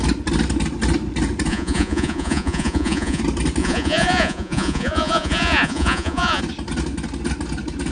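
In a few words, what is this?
boat engine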